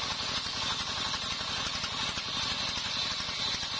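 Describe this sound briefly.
Homemade circular saw bench, its blade belt-driven by a stationary engine, ripping a sengon log lengthwise: the engine runs steadily under the continuous high whine and rasp of the blade cutting through the wood.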